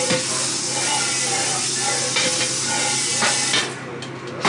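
Food sizzling in hot oil in a pan, with a few light clicks of a utensil against the pan; the sizzling dies down near the end, followed by a sharp clank.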